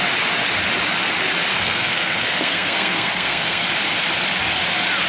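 A steady, even rushing hiss with no breaks and no pitch.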